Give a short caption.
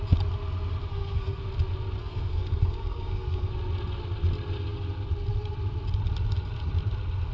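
Wind buffeting the microphone of a bicycle-mounted camera on a fast road descent.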